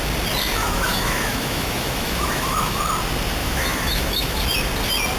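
Birds calling in the background: a few short calls about half a second in, three more near the middle, then a run of quick high chirps in the last two seconds, over a steady hiss.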